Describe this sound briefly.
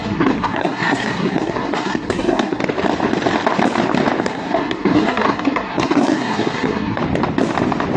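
Many fireworks going off at once across a wide area: a continuous rattle of overlapping bangs and crackles with no pause.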